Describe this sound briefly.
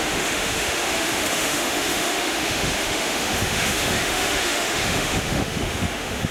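Waves washing on the beach as a steady rush.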